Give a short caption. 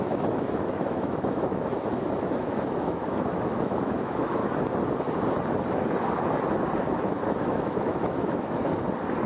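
Steady road noise of a car cruising at highway speed on a concrete freeway: tyre noise and wind rush, even throughout.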